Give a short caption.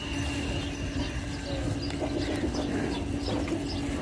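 Farm animal sounds with scattered clicks and knocks.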